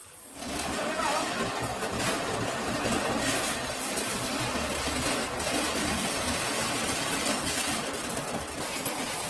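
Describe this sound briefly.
Metalworking machinery running steadily, with people talking over it.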